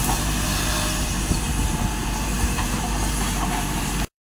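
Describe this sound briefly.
Diesel engine of a JCB backhoe loader running steadily at work, with a couple of faint knocks.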